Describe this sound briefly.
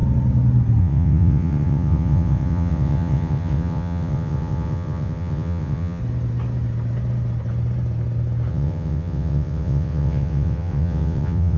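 1967 Ford Mustang's engine idling steadily: a low, even rumble that stays the same throughout.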